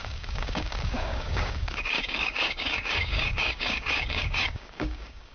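Dead tree branches being cut with a hand saw. A couple of sharp knocks on the wood come first, then a quick run of rasping saw strokes, about five a second, for nearly three seconds, then two more sharp knocks.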